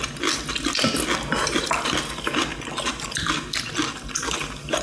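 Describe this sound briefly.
Several people eating with metal chopsticks: irregular clicks and clinks of chopsticks against ceramic bowls and plates.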